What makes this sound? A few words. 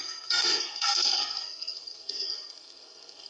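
stirring pot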